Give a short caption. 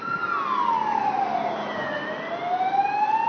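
Fire engine siren wailing.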